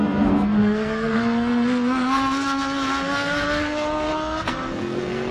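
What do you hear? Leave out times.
GT3 race car engine accelerating.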